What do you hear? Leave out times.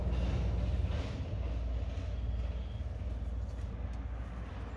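Steady low rumble of a vehicle engine running.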